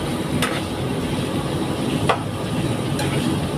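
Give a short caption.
Shrimp sizzling in oil in a nonstick frying pan while a spatula stirs and scrapes them around, with frequent short clicks and taps of the spatula against the pan.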